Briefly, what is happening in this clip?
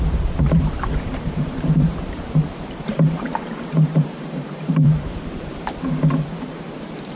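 Canoe paddle strokes: paddles dipping and pulling through the water.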